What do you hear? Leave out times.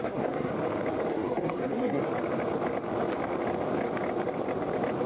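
Steady roar of a wooden soapbox cart's wheels rolling fast over asphalt during a downhill run, heard from a camera mounted on the cart itself.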